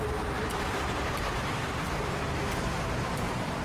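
Steady low rumble of distant traffic, with faint, evenly spaced ticks about one and a half times a second.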